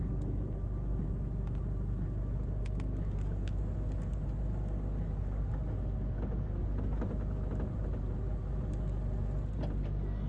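Excavator's diesel engine running steadily at a constant speed, heard from inside the cab. A few short, sharp clicks sound over it, several of them close together near the end.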